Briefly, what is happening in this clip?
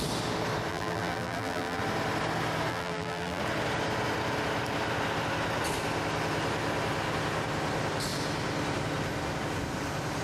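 2005 Seagrave fire engine's diesel engine idling steadily with a low, even hum.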